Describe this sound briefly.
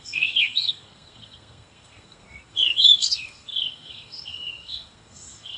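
Songbirds chirping and twittering.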